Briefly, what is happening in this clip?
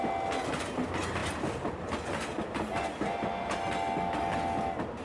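Battery-powered toy steam locomotive running on plastic track, with a fast clattering and a whistle sounding several times.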